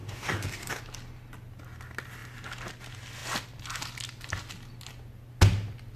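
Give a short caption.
Plastic bubble wrap crinkling and rustling in irregular bursts as it is wrapped around a phone.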